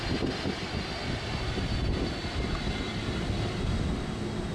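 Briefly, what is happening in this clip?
Airbus A330 jet engines whining as the airliner rolls past on the runway.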